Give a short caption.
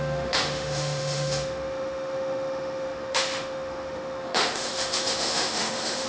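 Multipro MIG welder tack-welding 2 mm hollow steel at 40 A.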